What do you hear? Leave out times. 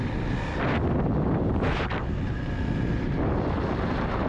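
Motorcycle engine running under way, with wind buffeting the microphone.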